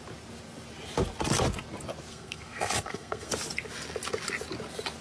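Close-up eating sounds: a metal spoon scraping marrow out of a roasted beef marrow bone, as a run of short sharp clicks and knocks. The loudest come a little over a second in and again near three seconds, with lighter ticks between and after.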